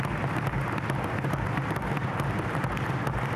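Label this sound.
applause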